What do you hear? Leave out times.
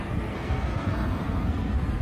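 Steady open-air background noise with a low rumble and no distinct events.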